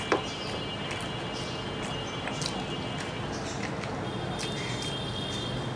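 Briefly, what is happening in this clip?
A person eating rice and mutton by hand.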